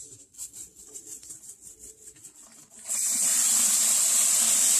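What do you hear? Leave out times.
A garden hose sprays water hard into a plastic bucket of live crawfish, rinsing them.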